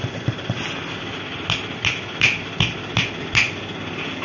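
Six finger snaps in a steady rhythm, about three a second, starting a little over halfway in, with a few fainter ticks before them.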